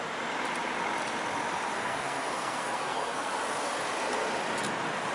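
Steady road traffic noise from cars crossing the bridge.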